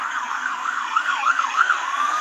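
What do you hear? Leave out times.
Police car siren passing, first in a fast up-and-down yelp.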